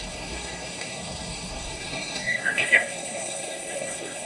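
Outdoor insects calling steadily, with a short run of bird chirps a little before three seconds in, the loudest sound.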